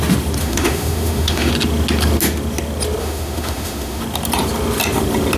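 Light, irregular clicks and taps of small metal distributor parts being handled and fitted by hand, over a steady low hum.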